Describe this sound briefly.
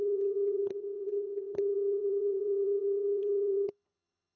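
A steady pure test tone played back from cassette on a Pioneer CT-939 three-head deck, taken directly from the deck's output: one unchanging low-mid pitch with a faint higher overtone.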